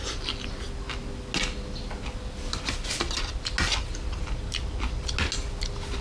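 Metal spoon and fork clinking and scraping on a ceramic plate of rice while eating, a scatter of light ticks with sharper clinks about one, three and a half and five seconds in.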